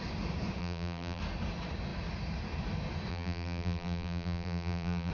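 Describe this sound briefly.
Empty coal hopper cars of a CSX freight train rolling steadily past on the track, a continuous low wheel-on-rail noise.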